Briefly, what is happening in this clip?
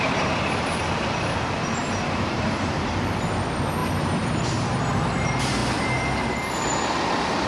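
Heavy diesel vehicles in city traffic: a fire ladder truck and a city bus pass close, engines running over road noise.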